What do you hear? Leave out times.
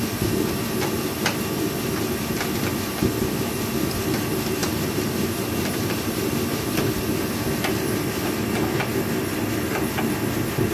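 A steady mechanical drone with a few steady tones in it, with a handful of faint sharp clicks from a small ratchet turning the bolt of a homemade rivnut-setting tool.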